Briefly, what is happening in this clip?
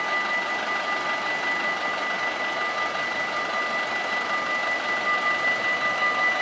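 Dutch level-crossing warning bells ringing continuously in a fast, even, steady ring, warning of an approaching train.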